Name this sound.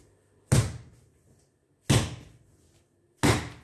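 bread dough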